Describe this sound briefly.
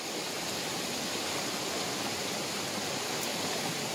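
Stream water running steadily, an even rushing noise.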